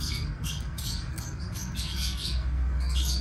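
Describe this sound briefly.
Lovebirds chirping: many short, high chirps in quick runs, over a steady low rumble.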